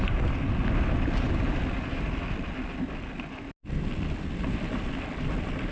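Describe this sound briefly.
Wind rushing over the microphone and tyres rumbling on a dirt road during a fast gravel-bike descent.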